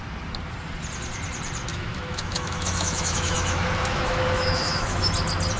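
Rustling and light clicking of wires and a plastic connector being handled at the voltage regulator of a John Deere GX345 lawn tractor. Short trains of rapid high-pitched ticking come and go in the background.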